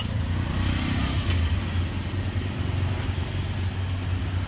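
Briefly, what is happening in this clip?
Street traffic running steadily past, a constant low rumble of cars and motorbikes.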